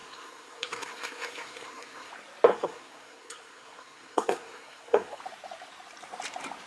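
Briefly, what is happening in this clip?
Doppelkorn grain spirit being poured into a glass jar of grated quince, to cover the fruit. Scattered knocks and clinks of glass and utensils come through.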